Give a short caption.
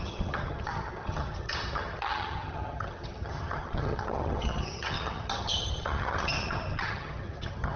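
Table tennis rally: the ball clicking back and forth off the rackets and the table in quick, irregular hits.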